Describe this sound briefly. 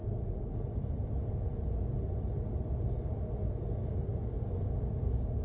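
Passenger train running along the track, a steady loud rumble of the train and its wheels on the rails, with a few faint ticks.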